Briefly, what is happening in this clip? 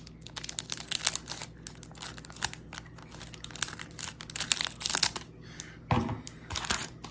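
Cellophane wrapper of a 1980 Topps football rack pack crinkling and tearing in irregular crackles as it is pulled open by hand and the stack of cards is slid out.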